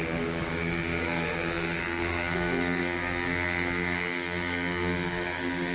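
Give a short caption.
Small motorcycle engine running at a steady speed, holding one constant pitch, as the bike travels along a high wire.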